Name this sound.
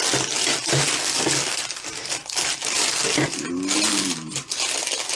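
plastic bag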